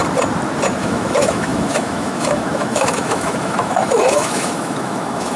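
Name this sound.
ice chisel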